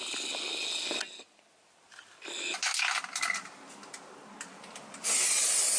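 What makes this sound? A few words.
spray can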